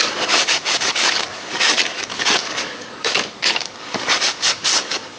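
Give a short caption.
Hands handling small plastic welding-helmet lens frames and a half-mask respirator, with irregular light clicks and taps and the rustle and rub of a paper towel wiping them.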